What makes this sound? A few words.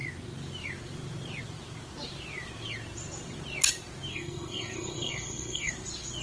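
rooster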